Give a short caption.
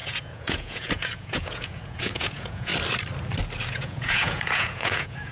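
A metal spade blade chopping repeatedly into soil threaded with roots, about a dozen sharp strikes at an uneven pace, each with a short scrape of dirt.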